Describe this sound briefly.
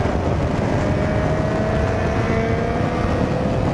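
Sport motorcycle engine pulling hard at highway speed, its pitch climbing slowly as the bike accelerates.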